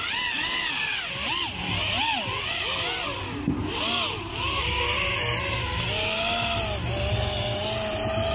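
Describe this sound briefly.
Homemade radio-controlled hovercraft's electric ducted fans whining, the pitch rising and falling with the throttle.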